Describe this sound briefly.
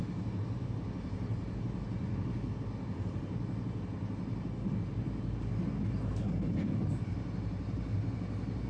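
Steady low rumble of a moving commuter train, heard from inside the passenger car.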